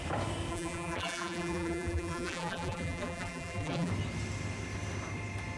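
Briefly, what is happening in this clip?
HVAC duct production machinery running with a steady hum and a humming tone that comes and goes. About nine sharp metal clanks are spread irregularly through it as galvanized steel sheet is fed and bent on the forming and folding machines.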